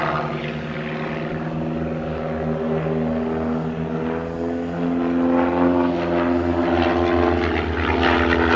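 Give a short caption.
Van's RV homebuilt aircraft flying aerobatics. The piston engine and propeller drone sounds steadily, its pitch rising and falling several times as the planes pass and manoeuvre.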